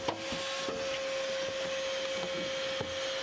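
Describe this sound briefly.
Shop vacuum running with a steady whine and hiss as its hose sucks up debris from the bare sheet-metal trunk floor, with a few short knocks as the nozzle hits the metal.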